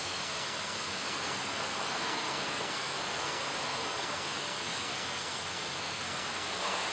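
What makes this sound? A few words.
car wash spray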